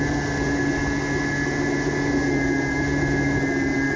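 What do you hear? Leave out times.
1987 Kawasaki X2 personal watercraft's two-stroke engine running steadily under way, its pitch dipping and rising slightly a few times as the throttle eases and opens, with a steady hiss of water and wind underneath.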